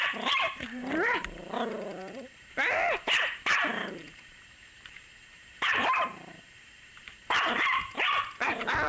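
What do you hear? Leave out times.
Yorkshire Terrier puppy barking in repeated bursts of sharp, high barks with short pauses between them, barking at the camera close in front of her, which the owner thinks frightens her.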